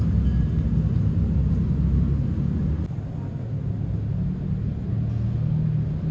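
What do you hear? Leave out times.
Engine rumble of nearby street traffic.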